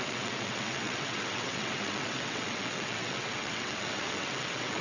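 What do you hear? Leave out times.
Spinning-mill machinery running: a steady loud hum and whir from the LH10 lap former and the machines around it.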